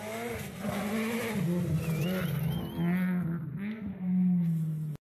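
Rally car's engine revving hard, its pitch rising and falling repeatedly through gear changes as it comes through the corner. A brief high warbling tone sounds about midway, and the sound cuts off abruptly near the end.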